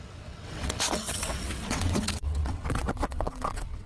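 Car tyre rolling over a row of plastic disposable lighters and crushing them: a loud crack about a second in, then a quick run of sharp plastic snaps and clicks over a low rumble.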